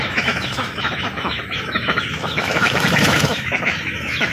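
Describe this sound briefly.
Roosters crowing now and then.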